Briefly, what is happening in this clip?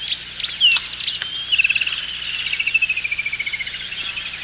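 Wild birds calling in the open.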